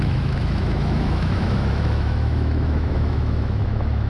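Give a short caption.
CFMOTO side-by-side's engine running steadily while driving along a trail, with a steady rush of wind and tyre noise over it. The engine pitch briefly rises and falls a few times as the throttle changes.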